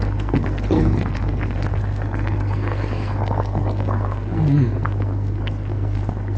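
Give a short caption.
Vegetables and broth boiling in an aluminium pan on the stove, a steady bubbling.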